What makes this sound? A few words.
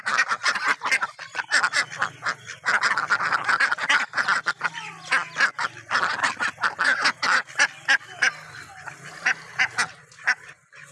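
duck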